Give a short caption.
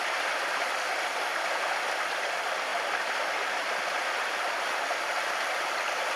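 Steady rushing of flowing water, even and unbroken.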